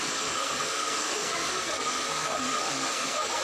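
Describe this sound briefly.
Handheld hair dryer blowing steadily on wet hair: a constant rush of air with a steady whine.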